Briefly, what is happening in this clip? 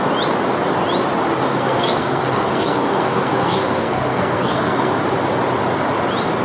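Outdoor meadow ambience of insects buzzing faintly over a steady hiss.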